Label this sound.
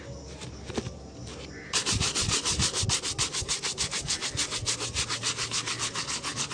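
shoe brush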